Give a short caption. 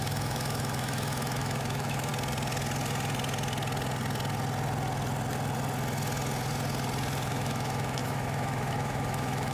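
Semi truck's diesel engine idling steadily, left running to heat the exhaust pipe.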